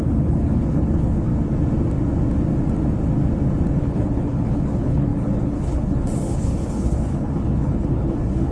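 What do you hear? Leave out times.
Steady low road and engine rumble inside a moving vehicle's cabin.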